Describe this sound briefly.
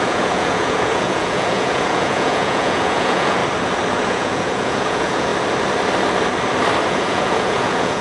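Handheld gas torch burning with a steady hiss as its flame heats the blades of pruning shears to sterilise them.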